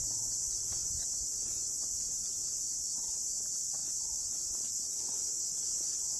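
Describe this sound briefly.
A steady, high-pitched drone of insects, with footsteps on a dirt and rock trail.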